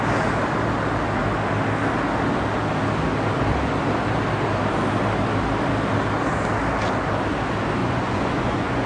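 Steady background noise with a constant low hum and no speech.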